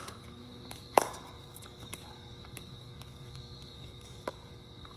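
Two sharp pops of a plastic pickleball struck by paddles, about a second apart, then a fainter tap about four and a half seconds in.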